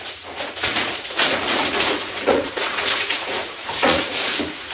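Handling noises from material being worked into place over window blinds: several short rustles and knocks a second or so apart.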